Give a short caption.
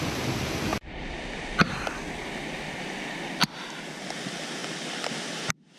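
Rain-swollen, muddy jungle stream rushing over rocks.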